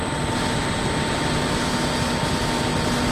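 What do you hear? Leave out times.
Electric motor and pusher propeller of a radio-controlled foam plane in flight, picked up by a camera mounted on the plane: a steady whine over a constant rush of wind.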